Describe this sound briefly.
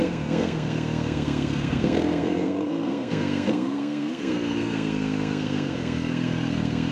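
KTM 350 EXC-F dirt bike's single-cylinder four-stroke engine running under way.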